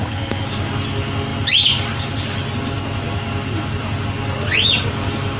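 A bird calling twice, about three seconds apart: two short, high, sweeping chirps over a steady low hum.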